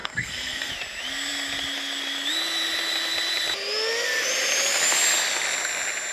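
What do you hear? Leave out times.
Electric ducted fan of an F-16 model RC jet whining, stepping down and up in pitch at low throttle.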